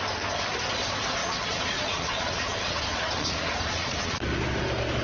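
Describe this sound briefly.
Steady rush of running, splashing water.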